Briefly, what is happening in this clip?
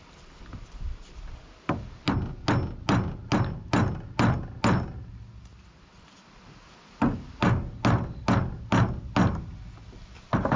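A hammer taps on the shaft of a marine diesel's freshwater pump to drive it out through its bearings, with the pump body supported on wooden boards.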